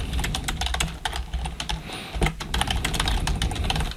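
Typing on a computer keyboard: a fast, uneven run of faint keystroke clicks as a line of code is entered.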